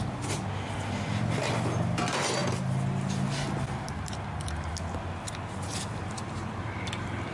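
Light metallic clicks and scrapes of hand tools against a steel cotter pin being fitted and bent through a tie-rod castle nut, with a louder scrape about one and a half to two and a half seconds in, over a steady low hum.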